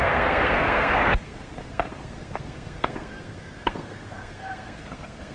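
Crowd applauding, cut off abruptly after about a second and a half, then a tennis rally: sharp racket-on-ball hits, four of them, about a second apart, from 1930s newsreel sound.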